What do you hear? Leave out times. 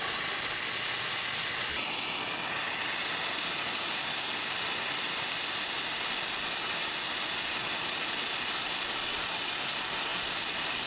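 Handheld propane torch burning with a steady hiss while it heats a copper pipe joint for soldering.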